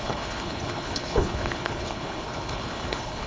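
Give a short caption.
Footsteps climbing the fold-down metal entry steps into a travel trailer.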